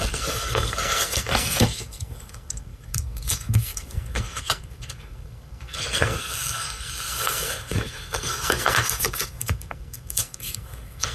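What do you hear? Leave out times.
Paper sticker sheet being handled and box stickers peeled off and pressed onto a paper page: stretches of soft paper rustling with scattered light taps and clicks.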